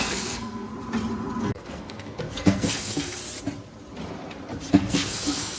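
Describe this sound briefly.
Automatic spout-pouch filling and sealing machine running.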